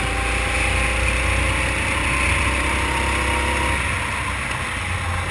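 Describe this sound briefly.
Go-kart engine heard from the driver's seat, its pitch rising and falling again and again as the kart accelerates out of corners and eases off into them.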